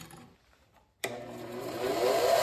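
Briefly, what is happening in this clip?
A few metal clicks and knocks as a steel knife blade is clamped into a bevel-grinding jig.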